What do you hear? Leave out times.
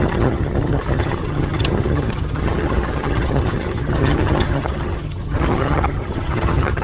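Trek Farley EX 8 fat bike riding fast down a rough dirt downhill trail: a constant loud rumble of wind buffeting the camera microphone and tyres on the ground, with frequent knocks and clatters as the bike rattles over bumps.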